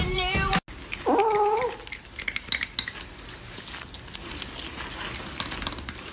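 A cat meows once, a short rising-then-falling call, then chews noisily: a long run of small irregular clicks and smacks from a cat eating corn on the cob.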